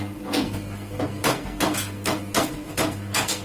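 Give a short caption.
Hoover HTC247 top-loading washing machine early in a 60°C cottons wash.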